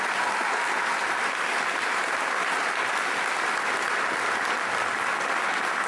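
An audience clapping, a dense, steady applause of many hands.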